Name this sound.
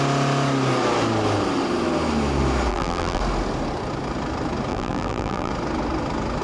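diesel engine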